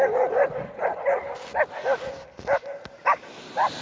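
A dog barking and yipping in quick, short, pitched calls, about three a second.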